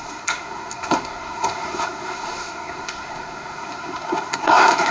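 Scattered light clicks and taps of hands handling tools and the plastic laptop display assembly on a work mat, with one louder knock and a short rustle about three-quarters of the way through.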